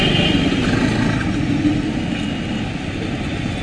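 Street traffic on the field microphone: a motorbike passing close by, its sound fading over a few seconds, over a steady low rumble of road noise.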